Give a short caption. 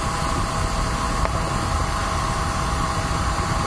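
CD burner drive spinning a disc at high speed during writing: a steady whir with a few steady tones.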